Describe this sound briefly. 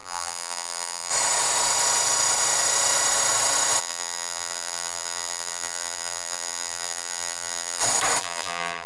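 Electric tapping arm's motor running at low speed as it screws M10 self-tapping thread inserts into an aluminium plate, stopping and starting several times.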